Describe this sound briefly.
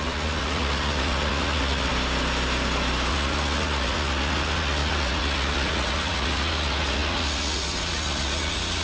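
Wood-Mizer LT40 portable sawmill running.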